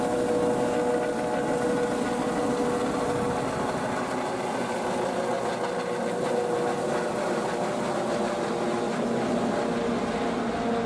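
Police helicopter taking off and climbing low overhead: a steady turbine whine over the rotor noise, fading near the end as it moves away.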